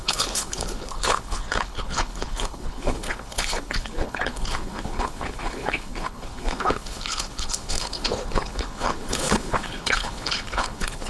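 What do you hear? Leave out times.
Close-up crackling and crunching of cooked shrimp shells being peeled apart by hand and bitten, with chewing: a quick, irregular run of small clicks and crunches.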